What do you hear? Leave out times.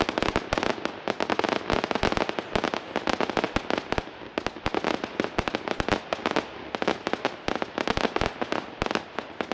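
Fireworks going off in a dense, rapid barrage of cracks and bangs.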